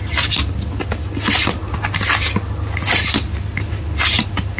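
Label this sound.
trading cards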